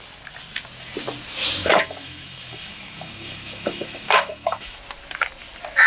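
Handfuls of raw mutton being dropped into stainless-steel trays, with sharp clatters about one and a half and four seconds in and soft handling noises between. A crow caws near the end.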